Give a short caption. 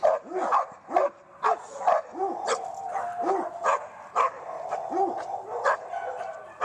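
A dog in protection training barking over and over at the helper holding the bite sleeve, worked up ('loaded') for the bite.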